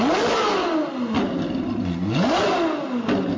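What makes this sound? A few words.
car exhaust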